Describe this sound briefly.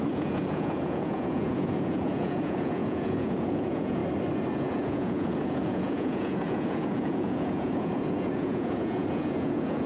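Loaded flatcars of a freight work train rolling past close by: a steady, loud noise of steel wheels running on the rails.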